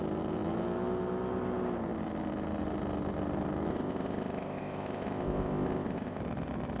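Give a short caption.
Paramotor engine and propeller running in flight.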